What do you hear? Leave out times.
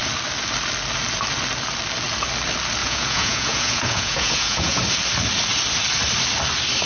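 Diced raw chicken sizzling in a hot tomato-and-onion base in a non-stick frying pan, just added and being stirred in, with a wooden spatula scraping and knocking against the pan.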